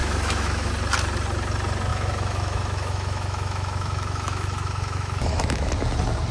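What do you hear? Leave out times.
A Range Rover Evoque SUV idling with a steady low hum.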